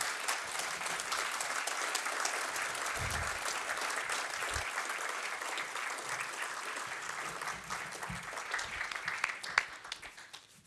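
Audience applauding. The clapping holds steady, then thins out and dies away near the end.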